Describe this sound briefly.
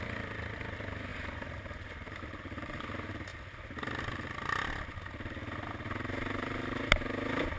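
Dirt bike engine running and revving as it is ridden over rough trail, its pitch rising and falling with the throttle. A few sharp knocks and clatter cut through.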